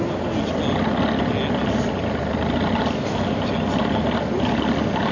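Trial truck's diesel engine running steadily under load as the truck crawls up out of a rocky pit.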